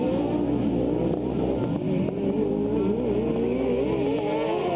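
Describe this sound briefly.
Racing ride-on lawnmower engines running hard, their overlapping notes wavering up and down as the mowers race by close at hand.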